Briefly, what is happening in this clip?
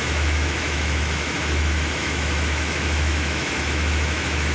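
Diesel engines of a standing passenger train idling.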